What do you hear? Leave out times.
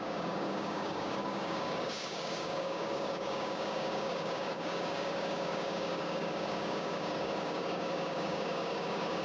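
Mark VII Aquajet GT-98 rollover car wash machinery running: first a steady rushing noise.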